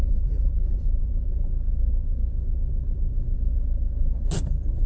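Steady low rumble of a car idling, heard from inside the cabin through a dashcam's microphone. A single sharp click comes about four and a half seconds in.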